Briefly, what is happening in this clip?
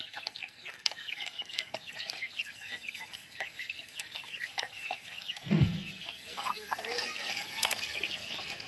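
Chicks peeping in a steady stream of short high chirps.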